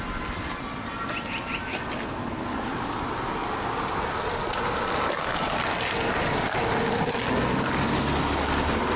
WLD: Calgary, Christ Church Bells
World Listening Day, Christ Church, Calgary, Handbells, bells, soundscape